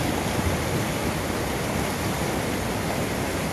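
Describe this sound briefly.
A river rushing steadily, an even hiss with no breaks or distinct events.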